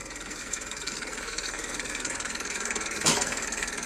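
Diesel tractor engine running steadily as it powers a hydraulic back-loader. About three seconds in there is a brief rush of noise as a bucket-load of dung is dumped into the trolley.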